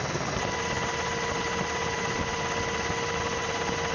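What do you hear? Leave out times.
Steady helicopter engine and rotor noise with high, unchanging turbine whines over a wide rushing hiss, heard from inside the aircraft.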